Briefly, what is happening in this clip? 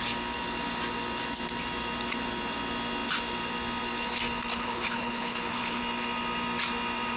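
Steady electrical hum and hiss.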